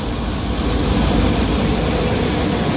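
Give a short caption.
Freight train's diesel locomotives passing close by, engines running with a steady low drone over the rumble of wheels on the rails.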